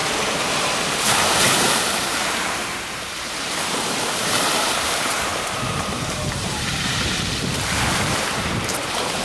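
Wind buffeting the microphone over small waves washing in, the rush swelling about a second in and again near the end.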